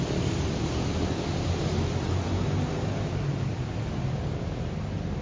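Steady rumble and hiss of road traffic, with a low engine drone underneath, easing a little in the second half.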